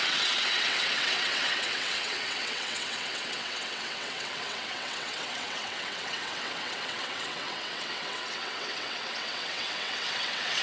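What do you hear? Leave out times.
A train of old wooden and steel passenger coaches rolling slowly past on the rails, the wheels rattling and clicking on the track.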